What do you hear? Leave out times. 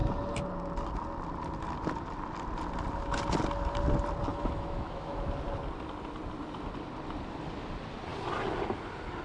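Wind rumbling on the microphone while moving, with a steady hum that comes and goes and a few scattered clicks and knocks.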